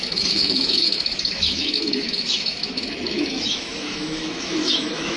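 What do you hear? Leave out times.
Domestic pigeon cooing over and over, a series of low rising-and-falling coos, from a male strutting in courtship display. A steady high chirping runs behind it.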